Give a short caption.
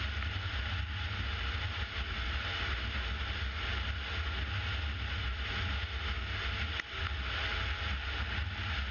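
Snowmobile engine running steadily at speed, with a strong low rush of wind over the microphone.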